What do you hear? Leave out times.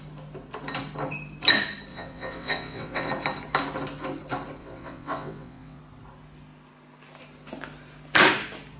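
Steel die block and a T-handle hex key knocking and clinking against the steel body of a bench-mounted bar bender as the die block is fitted and its bolt done up: a run of short sharp metal knocks, a quieter stretch.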